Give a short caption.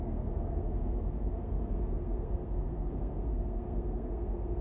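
Steady low rumble of a car driving on city streets, the road and engine noise of the moving car.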